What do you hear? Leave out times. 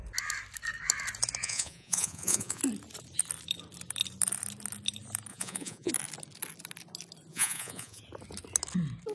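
Dried maize cobs being handled and shelled by hand: a dense, irregular crackling and clicking as one cob is rubbed against another and the hard kernels break loose and fall into a clay bowl.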